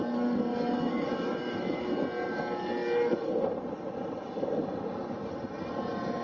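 Radio-controlled Slick 540 aerobatic model plane with a 30cc engine flying overhead, the engine and propeller running continuously. The engine note rises over the first three seconds or so and then drops back as the throttle changes through a manoeuvre.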